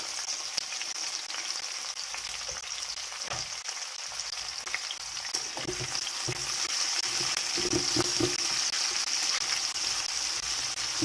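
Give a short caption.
Sliced onions sizzling as they fry in hot oil in a metal wok.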